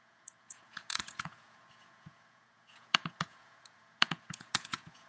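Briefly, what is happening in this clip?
Scattered sharp clicks from a computer mouse and keyboard, several in quick pairs, over a faint steady hum.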